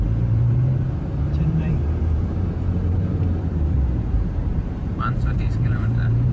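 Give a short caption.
Car driving on a highway, heard from inside the cabin.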